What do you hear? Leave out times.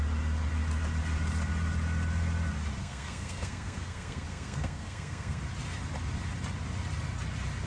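Auto-rickshaw's small engine running as it drives in traffic, under a steady hiss of heavy rain and wet road.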